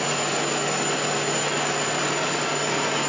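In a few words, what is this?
gas torch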